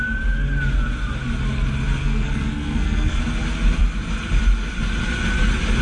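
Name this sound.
police siren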